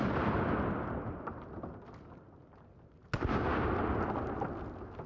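Two 5.56 rifle shots, a double tap, played slowed down. Each is a sudden boom that fades into a long rumble, the second coming a little over three seconds after the first.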